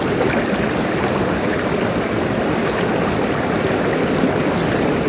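Steady rushing outdoor noise of a fast-flowing river's current, mixed with wind on the microphone.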